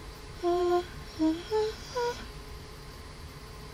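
A woman humming a short phrase of four brief notes with closed lips, the notes stepping upward in pitch; it is faint.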